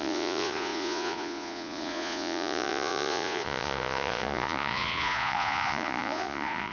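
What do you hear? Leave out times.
Drift car being driven hard in a drift, its engine revving up and down as the throttle is worked, over the squeal and hiss of spinning tyres.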